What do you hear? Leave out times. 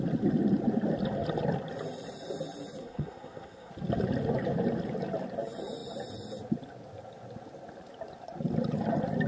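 Scuba regulator breathing heard underwater: a short hiss on each inhale.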